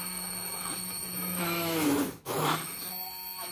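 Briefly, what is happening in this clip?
Blender motor puréeing chopped tomatoes.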